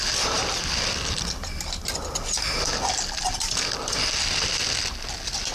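Small metallic clicks and scrapes of a steel feeler gauge blade being worked in between a camshaft lobe and valve bucket of a Yamaha YZ450F's intake valves, checking valve clearance, over a steady hiss.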